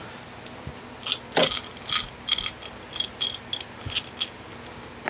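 Small metal screws and T-nuts clinking and clicking as they are handled and threaded together by hand: a run of about a dozen light, tinkling clicks from just over a second in, then one sharper click near the end.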